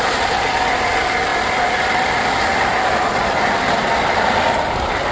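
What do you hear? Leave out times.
Electric motor and gearbox of a 1/10-scale RC crawler (550-size motor) whining steadily as it drives, the pitch wavering slightly with the throttle.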